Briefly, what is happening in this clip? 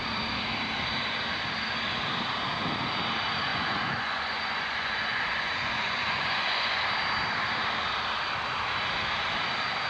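Boeing 747's four jet engines running at taxi power.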